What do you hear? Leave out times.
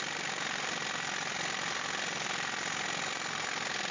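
Light metallic clicks as a nut is threaded onto a strut-to-knuckle bolt.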